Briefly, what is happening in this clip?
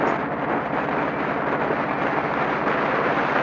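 Motorcycle engine running at cruising speed on a city street, with wind rush and road noise on the camera's microphone.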